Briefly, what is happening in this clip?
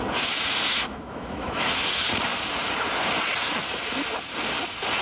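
Oxy-acetylene cutting torch hissing steadily as it cuts through a rifle's lever.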